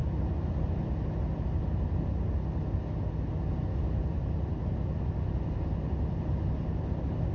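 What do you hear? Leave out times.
Steady engine and road noise inside a semi-truck's cab at highway speed.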